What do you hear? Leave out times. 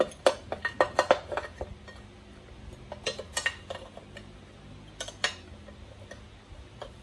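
Hard plastic parts clicking and clattering as a black plastic engine cover is handled and fitted against a gas RC truck's engine.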